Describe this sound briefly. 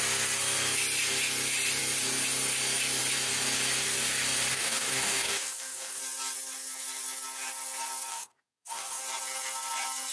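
Cordless drill spinning a wire brush against a rusty steel frame, stripping rust. It runs steadily in several stretches with abrupt cuts between them.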